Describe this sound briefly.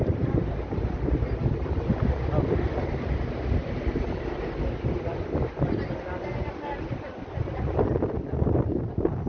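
Wind buffeting the microphone on the open top deck of a moving tour bus, with traffic noise beneath.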